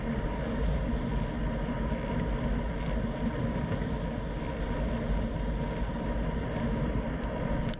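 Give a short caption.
Wind rushing over the microphone of a handlebar-mounted action camera on a moving bicycle, with road and tyre rumble underneath.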